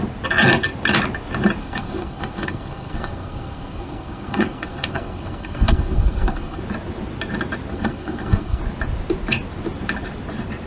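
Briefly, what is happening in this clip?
Irregular plastic clicks and light knocks as the resin vat of an Anycubic Photon Mono 4 Ultra resin printer is handled and seated on the printer.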